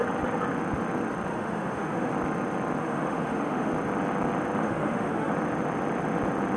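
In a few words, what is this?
paramotor engine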